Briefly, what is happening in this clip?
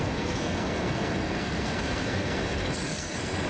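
Freight cars of a long mixed freight train rolling past at speed: a steady clatter of steel wheels on rail, with clickety-clack over the rail joints and a few brief high squeals from the wheels.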